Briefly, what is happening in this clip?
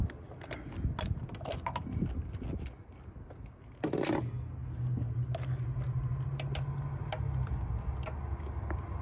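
Metal hand tools clinking and tapping against engine-bay hardware as a wrench and socket work a small nut and bracket: irregular sharp clicks.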